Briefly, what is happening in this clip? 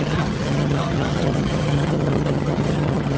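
Steady wind rush on the microphone while riding along a city road, with road and engine noise from the surrounding motorcycles and cars underneath.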